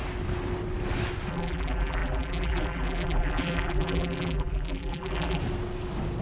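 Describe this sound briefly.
Wind buffeting the microphone and choppy water splashing against the hull of a Stabicraft 2050 Supercab cruising slowly, over the steady hum of its outboard motor.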